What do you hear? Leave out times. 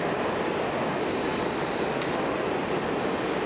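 R68 subway train standing at the platform with its doors open, its onboard equipment running with a steady whir and a faint high whine.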